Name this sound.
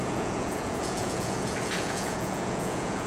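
metro train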